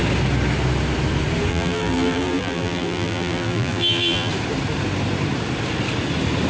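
Passing road traffic: engines of light trucks, cars and motorcycles with tyre noise, a steady rumble. About halfway through, a vehicle horn gives a quick high-pitched double beep.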